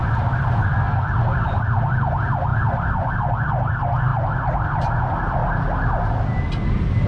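A siren in a fast up-and-down yelp, about three to four sweeps a second, that stops about six seconds in, over a steady low street rumble.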